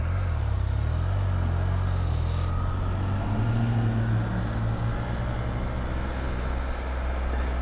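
Can-Am Spyder F3's Rotax 1330 three-cylinder engine pulling away and accelerating, its note rising about two and a half to four and a half seconds in, with steady wind and road noise over it.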